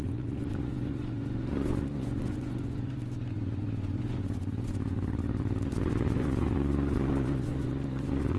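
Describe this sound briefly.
Honda X-ADV 750's parallel-twin engine running under way through an Akrapovič exhaust, its note shifting with the throttle.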